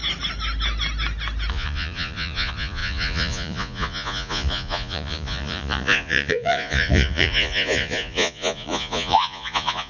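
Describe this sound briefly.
Laughter: a long run of quick, repeated giggling.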